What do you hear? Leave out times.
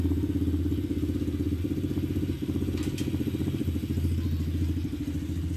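125 cc dirt bike's single-cylinder engine running steadily at an even speed, freshly restarted after two years standing.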